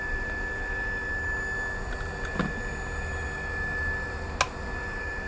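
Steady low hum with a thin, constant high-pitched whine from running electrical equipment, and one sharp click about four and a half seconds in.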